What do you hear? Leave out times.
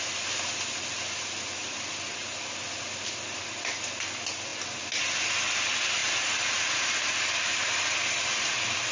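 Pork strips sizzling as they fry in a pan, stirred with a wooden spatula that knocks against the pan now and then.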